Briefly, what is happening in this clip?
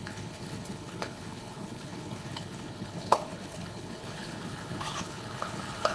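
Meatballs sizzling steadily in a frying pan.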